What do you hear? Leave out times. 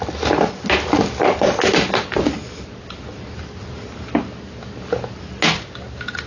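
A plastic bottle of orange soda is handled and poured into a glass.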